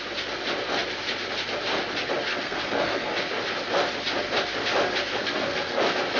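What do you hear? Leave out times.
Drilling rig floor machinery running, with dense, continuous metallic clattering and hiss.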